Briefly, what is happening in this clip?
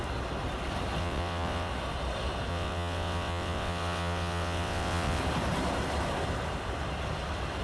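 Small sea waves washing in among large rounded boulders.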